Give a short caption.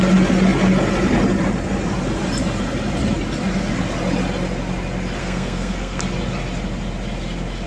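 A moving vehicle's engine humming steadily over tyre and road noise as it drives along a hill road.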